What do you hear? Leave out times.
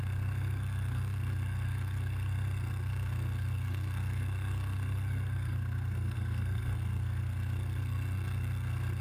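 KTM 990 SMR's V-twin engine running steadily under the rider at a cruising pace, loud and close to the camera, with little change in pitch.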